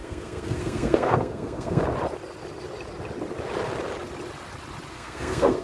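Wind buffeting the microphone on a moving motorcycle, over a low running engine rumble, with several gusts swelling louder, the strongest near the end.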